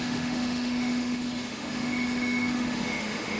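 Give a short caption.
ZHJ welding H-beam fabrication machine running, submerged-arc welding the flange-to-web seam: a steady low hum with a faint high whine, over a noisy background, with scattered sharp ticks and clicks.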